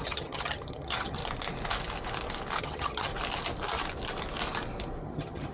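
Foil wrapper of a 2020 Bowman Draft baseball card pack being torn open and crinkled by hand: a quick run of crackles that stops about four and a half seconds in.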